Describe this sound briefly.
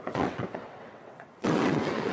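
Supreme Fireworks B-52 Super Bomber, a 500-gram nine-shot fireworks cake, firing.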